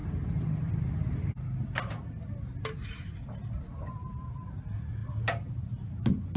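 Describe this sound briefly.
Hand tool scraping and rubbing on aerated concrete (AAC) blocks in several short strokes.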